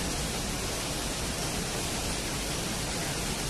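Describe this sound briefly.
Heavy rain, with water pouring off a roof edge: a steady, loud rush of noise.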